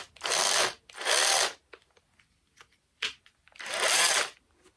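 Cordless drill motor run in short trigger bursts: three back to back, then a fourth about three and a half seconds in, with two brief clicks between them. It runs noisy because its plastic cooling fan broke inside when the motor overheated.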